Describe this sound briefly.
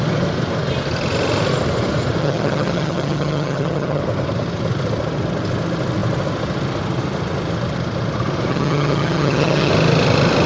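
Motorcycle engines running at low speed and idling in jammed traffic: the rider's own bike and the motorbikes and cars packed around it make a steady hum. A higher-pitched tone comes and goes several times over it.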